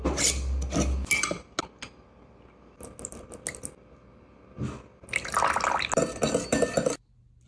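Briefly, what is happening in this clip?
A string of kitchen preparation sounds: dry rice grains pouring into a glazed clay pot, running water and splashing, and a run of clicks and taps as a glass jar is handled and its metal lid twisted open.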